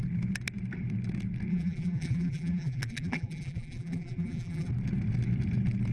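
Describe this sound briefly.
Mountain bike ridden over a grass and dirt trail: a steady low rumble of tyres and wind on the microphone, with a few sharp clicks and knocks from the bike.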